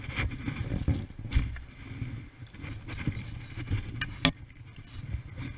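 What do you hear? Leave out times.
Shallow floodwater sloshing and swishing as a bowfisher wades, over a continuous low rumble.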